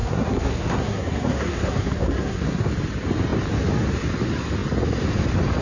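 Strong wind buffeting the phone's microphone in an uneven rumble, over the steady rush of a large waterfall.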